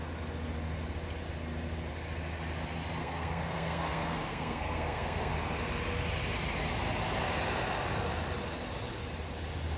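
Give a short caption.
Deep, steady drone of a heavy diesel engine running at low revs, with swells of tyre noise as cars pass on a wet street.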